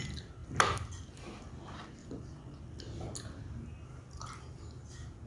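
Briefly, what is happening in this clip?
Metal spoon and fork clinking against a ceramic plate while eating.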